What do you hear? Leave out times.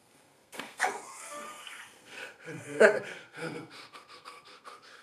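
A man panting and grunting with effort as he forces his way through crackling black plastic sheeting.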